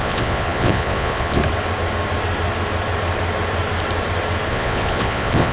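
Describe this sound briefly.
Scattered clicks of a computer mouse and keyboard, some in quick pairs, over a steady low electrical hum.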